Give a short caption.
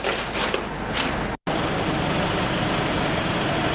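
Plastic sheeting crinkling and rustling in a quick string of bursts as it is pulled and handled.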